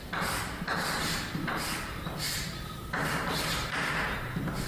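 Chalk scraping on a blackboard in a series of short strokes, about one a second, as lines are drawn.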